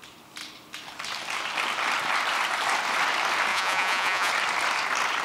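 Audience applauding: a few scattered claps about half a second in, swelling into steady applause.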